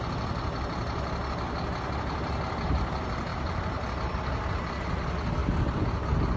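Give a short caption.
Ottawa 30 yard truck's diesel engine idling with a steady low rumble.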